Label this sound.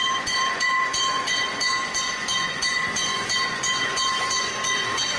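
crossing bell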